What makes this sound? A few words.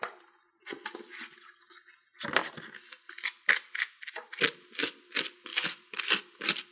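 sandpaper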